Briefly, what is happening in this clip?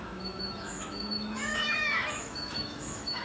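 Small birds chirping in short, high, repeated notes.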